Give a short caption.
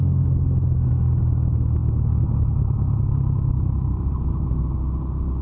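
Motorcycle engine running at low road speed, with tyre noise on a wet road.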